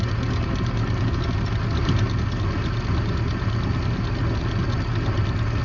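Anchor windlass on a trawler's bow hauling in chain with a fast, steady clatter, over the steady drone of the boat's diesel engine idling; a clunk near the end.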